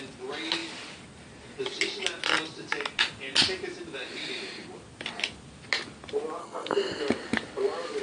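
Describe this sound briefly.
Handling of a TV remote's plastic battery compartment and batteries.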